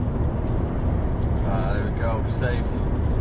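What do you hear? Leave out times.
Steady low rumble of an HGV lorry cruising on a motorway, heard from inside the cab: engine, tyre and wind noise together.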